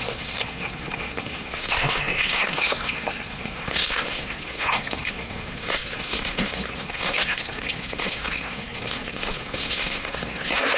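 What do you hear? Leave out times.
Hands sloshing and splashing in a small hole of muddy water, in irregular short bursts, with occasional sharp clinks from a metal chain worked in the water.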